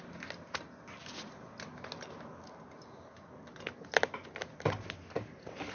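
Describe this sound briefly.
Handling noise from a hand-held phone being moved about: scattered soft clicks, knocks and rubbing.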